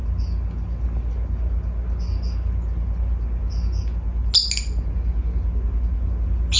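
Small pet parrots chirping: a few short, high chirps, then two louder calls about four and six seconds in, over a steady low hum.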